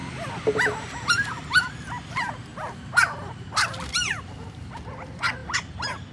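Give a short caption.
Young nursing puppies whimpering and yelping over and over.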